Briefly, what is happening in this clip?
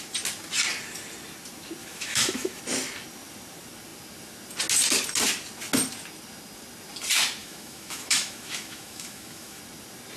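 Dogs' claws clicking and scraping on a tile floor in short scattered bursts as they scrabble and pounce.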